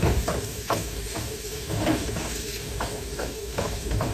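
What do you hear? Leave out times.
Cooked rice frying with a steady sizzle in a pan on a gas burner while it is stirred and turned with a wooden spatula, with frequent knocks and scrapes of the spatula against the pan. A steady hum runs underneath.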